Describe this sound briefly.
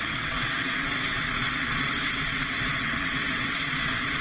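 Ski-Doo MXZ 600 X-RS snowmobile's two-stroke engine running steadily under way, its pitch wavering only slightly, with a few small knocks.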